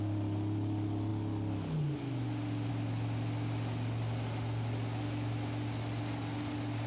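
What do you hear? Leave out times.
Jet boat engines running hard as the boats climb through a rapid's wave train, over the steady rush of whitewater.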